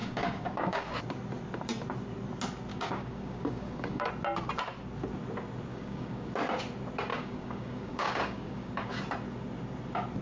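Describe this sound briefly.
Kitchen clatter of metal pizza pans and utensils.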